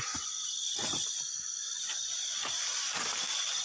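A steady high buzz of insects, with a few dull knocks and rustles as a harvester cuts ripe fruit bunches from a young oil palm, and a sharp click near the end.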